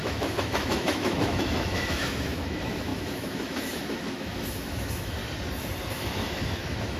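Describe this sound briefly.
A BNSF double-stack intermodal freight train's well cars rolling past: a steady rumble of steel wheels on rail with clickety-clack over the track.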